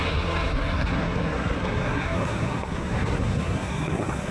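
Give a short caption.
Wind buffeting the camera microphone, mixed with the tyre noise of a mountain bike rolling fast on pavement: a loud, steady rush heaviest in the low end.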